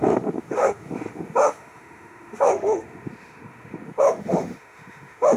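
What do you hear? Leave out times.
A Samoyed barking repeatedly in short clusters of one or two barks, with brief pauses between them.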